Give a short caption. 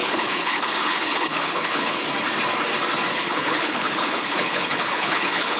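Clear plastic sprues clattering and clinking as they are handled and tipped into a metal hopper, over steady factory machine noise.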